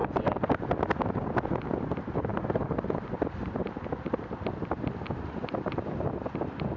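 Wind buffeting the camera's microphone as it moves along a road: a loud, steady rush with constant crackling.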